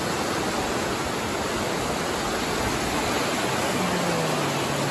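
Rocky mountain stream rushing over boulders in white-water rapids: a steady, unbroken rush of water.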